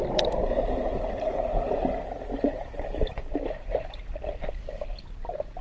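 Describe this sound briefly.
Muffled underwater water noise picked up through a GoPro's waterproof housing.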